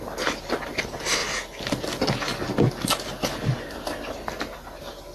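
Close-miked eating sounds: chewing and biting, with scattered short crunches and clicks, the loudest about two and a half seconds in.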